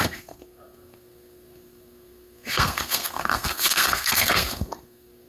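Pages of a small paper user-manual booklet being turned and handled: a brief rustle at the start, then a denser paper rustling of about two seconds starting near two and a half seconds in.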